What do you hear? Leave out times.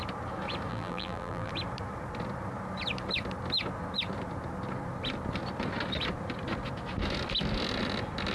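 Newly hatched chicks peeping: short, high cheeps that fall in pitch, coming in irregular runs, over the steady hum of the incubator.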